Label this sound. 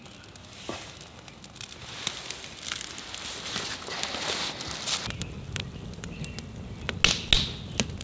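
campfire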